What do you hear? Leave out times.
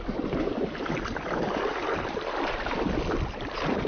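Water sloshing and splashing as feet wade through a shallow, rocky creek, steady and unbroken.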